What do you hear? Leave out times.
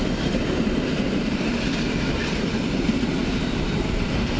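EN57 electric multiple unit running past along the platform, its wheels and carriages rumbling steadily on the track.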